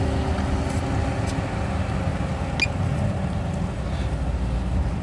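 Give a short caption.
Steady low outdoor rumble.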